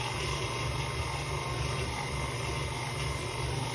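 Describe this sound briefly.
KitchenAid stand mixer motor running steadily, its flat beater churning through thick cookie dough, with a low hum and a faint high whine.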